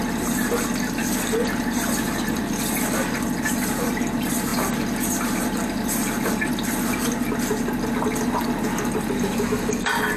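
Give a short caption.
Water running and splashing steadily from an old leaking angle valve on a tiled wall, the line still flowing as it drains down.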